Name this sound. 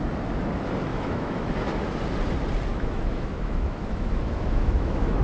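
ocean waves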